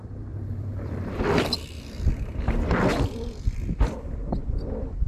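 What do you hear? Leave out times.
Mountain bikes rolling past on a dirt jump line.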